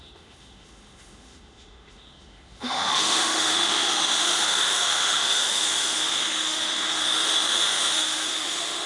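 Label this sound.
pressure washer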